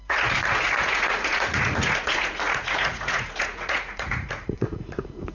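Audience applauding, starting abruptly about a third of a second in, then thinning to scattered claps over the last couple of seconds.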